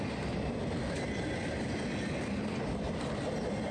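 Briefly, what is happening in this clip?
Freight train's hopper cars and flatcars rolling past.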